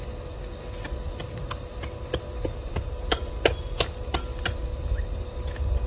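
A dozen or so irregular sharp clicks and taps over a low rumble, the loudest about three and a half seconds in.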